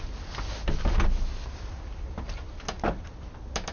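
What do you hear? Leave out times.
Handling noise on the camera rig.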